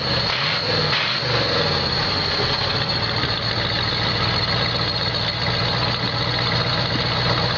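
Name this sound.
truck engine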